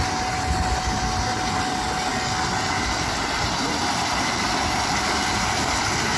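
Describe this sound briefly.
Pool cascade spout pouring a sheet of water into a swimming pool: a steady splashing rush that grows louder as it comes closer.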